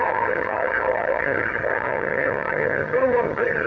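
Distant voices coming in over a President HR2510 radio's speaker, thin-sounding and mixed with steady static, too garbled to make out.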